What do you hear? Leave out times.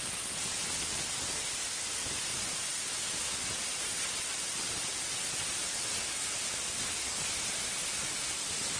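Plasma cutter at full 50-amp power cutting through 10 mm steel flat bar: a loud, steady hiss of the arc and compressed air.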